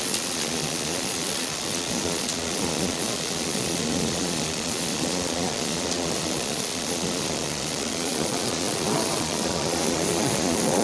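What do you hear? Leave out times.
Heavy rain and hail pouring down steadily, with thunder rumbling in repeated long swells.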